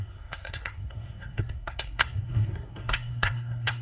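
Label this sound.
hand tools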